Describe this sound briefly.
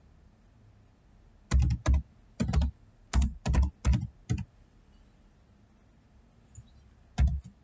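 Typing on a computer keyboard: runs of quick keystrokes.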